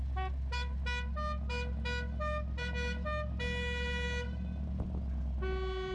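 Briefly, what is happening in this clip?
Vehicle horns honking over a running engine's low hum: a quick run of short toots at changing pitches.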